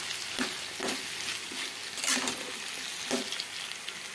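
Chopped flat beans and potatoes sizzling in oil in a stainless steel kadai as they are stirred with ginger-garlic paste, which is frying until its raw smell goes. A spoon clinks sharply against the pan four times.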